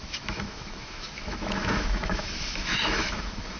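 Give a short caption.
A rock climber's hands, shoes and rope scuffing and scraping on granite.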